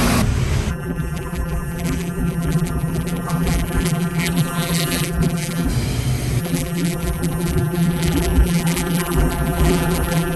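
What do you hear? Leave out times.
Steady mechanical running with a low hum.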